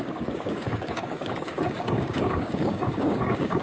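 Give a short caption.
A hardtail-style trail ride heard from the rider's chest: mountain bike tyres rolling fast over a dirt singletrack with wind rushing over the action camera's microphone, and a steady patter of small rattles and knocks from the bike.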